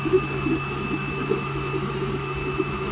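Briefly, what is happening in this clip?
Creality Ender 5 S1 3D printer running a print: a steady fan hum with a faint high whine, over which the stepper motors chirp in short, constantly changing pitches as the axes move.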